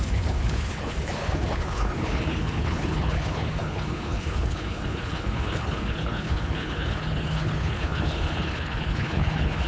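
A steady low motor drone over a constant outdoor noise haze.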